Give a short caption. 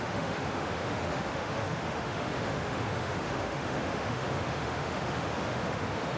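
Steady rush of a mountain waterfall and river, white water pouring over rocks.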